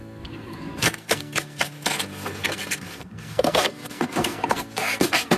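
Hard plastic gadgets being handled: a quick, irregular run of clicks, taps and rattles as containers slide and lids open and shut, densest in the second half.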